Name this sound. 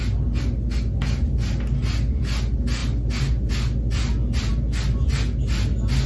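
hairbrush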